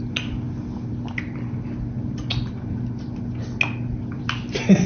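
Small wet mouth clicks and lip smacks of someone tasting a sip of whiskey, over a steady low hum. Near the end come two short, louder vocal sounds, each dropping in pitch.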